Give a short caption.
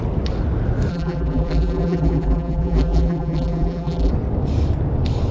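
Wind buffeting the microphone over river water rushing past a drifting boat, a steady low rumble.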